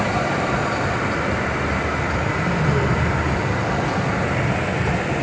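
Steady road noise inside a car driving on a rain-soaked highway: a low rumble of tyres on wet asphalt, with the hiss of heavy rain and spray over it.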